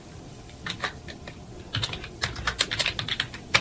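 Typing on a computer keyboard: irregular key clicks in short runs, busiest in the second half, with a quick loud cluster near the end.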